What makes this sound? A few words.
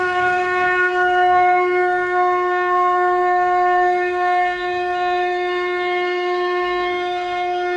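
drone note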